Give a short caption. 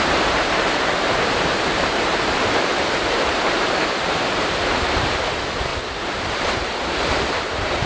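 Steady rushing of a waterfall, Otodome Falls, swelling and easing a little at times.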